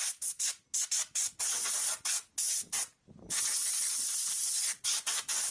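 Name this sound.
air blow gun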